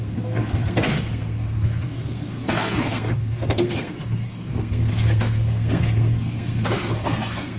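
Excavator diesel engine running steadily under hydraulic load. Scrap car metal clanks and scrapes in the grapple as it grabs and drops pieces, about every one to two seconds.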